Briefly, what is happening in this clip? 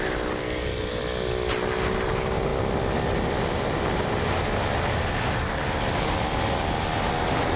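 Small motorbike engine running at riding speed.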